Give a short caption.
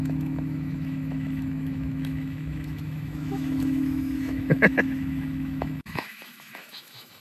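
A boat motor running with a steady low hum, with scattered faint clicks and knocks over it.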